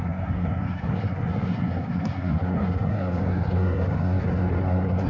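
Diesel engine of a remote-controlled tracked rock drill rig running steadily with a deep, even hum, growing a little louder near the end.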